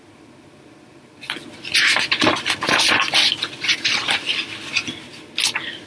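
A picture book's paper pages being turned and handled: a crackling paper rustle lasting a few seconds, starting about a second in, with one sharp click near the end.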